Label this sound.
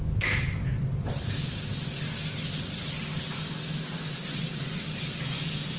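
faucet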